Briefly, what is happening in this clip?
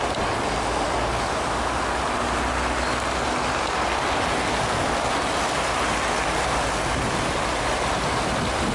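Steady city road traffic: cars, a trolleybus and a tram moving along a snowy street.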